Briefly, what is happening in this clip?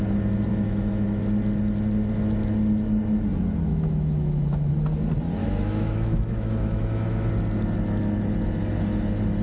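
Snowmobile engine running steadily as it travels along a trail.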